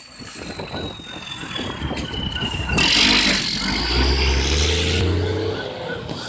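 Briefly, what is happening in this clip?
Passing traffic rumbling by while an emergency vehicle's siren approaches.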